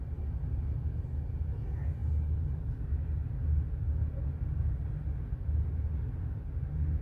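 A steady low rumble with little higher sound above it.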